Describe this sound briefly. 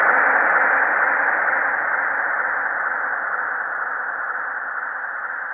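Even static hiss from an analog FPV video link, fading steadily away.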